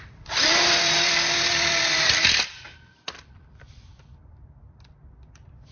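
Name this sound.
impact driver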